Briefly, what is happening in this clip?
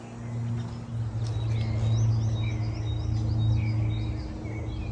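Birds chirping and calling, many short calls, over a steady low machine hum.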